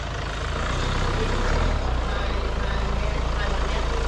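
Hyundai Tucson diesel engine idling with a steady low rumble that grows a little louder about a second in.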